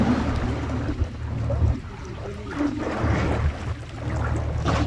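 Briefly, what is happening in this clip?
Wind rumbling on the microphone.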